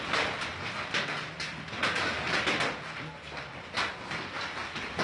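Heavy rain and hail falling: a steady hiss with a dense, irregular patter of hits.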